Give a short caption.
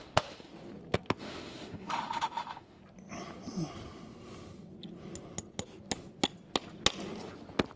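Farrier's driving hammer tapping horseshoe nails into a horse's hoof wall, nailing on a front shoe.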